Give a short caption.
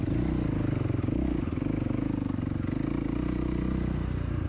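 Dirt bike engine heard up close from the rider's own bike, running continuously on a trail ride and revving up and down with the throttle.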